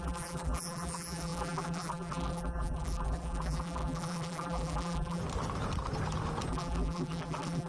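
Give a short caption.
Horses' hooves clip-clopping on pavement as a string of horse-drawn covered wagons and riders passes, with the wagons' wheels rolling along the road. The steps come thick and irregular from several horses at once.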